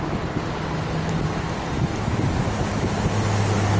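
Wind buffeting the microphone, with a steady low engine hum coming in about three seconds in.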